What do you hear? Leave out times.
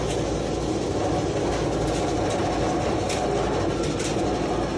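Wheat cleaning and grading machine running: a steady mechanical rattle from its shaking sieve and fan, with scattered sharp ticks.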